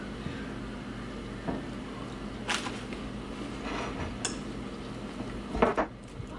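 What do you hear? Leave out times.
Bananas being peeled and broken into a ceramic bowl: scattered light clicks and knocks of fruit and fingers against the bowl.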